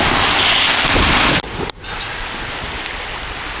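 Wind buffeting the microphone over surf washing on a beach, then a sudden cut about one and a half seconds in to a quieter, steady wash of wind and water.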